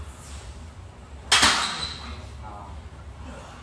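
One sharp metallic clank of a loaded barbell and its iron plates, about one and a half seconds in, ringing briefly as it dies away.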